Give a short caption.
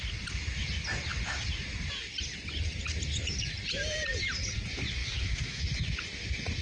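Chickens clucking in a farmyard, with short high chirps scattered throughout.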